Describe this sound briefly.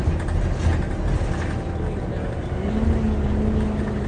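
Volvo B7TL double-decker bus heard from inside on the move: the engine's hoover-like whine over a heavy low rumble. The pitch steps down and climbs back up several times as the bus changes gear and pulls on.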